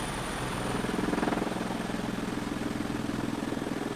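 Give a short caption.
Helicopter engine and rotor noise heard from inside the cockpit, running steadily.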